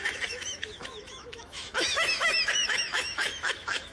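Laughter: rapid strings of short, high-pitched 'ha' bursts, a second, louder run starting about two seconds in.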